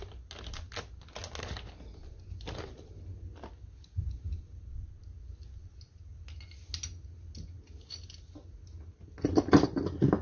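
Plastic wrap and a small plastic bag crinkling and tearing as small plastic model parts are unwrapped by hand, with light clicks of the parts. The sound is in scattered short bursts at first, then a longer, louder stretch of crinkling near the end.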